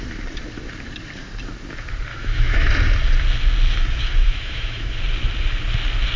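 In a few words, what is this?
snowboard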